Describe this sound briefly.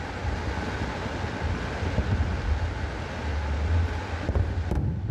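A fireworks display: a continuous dense rumble and crackle.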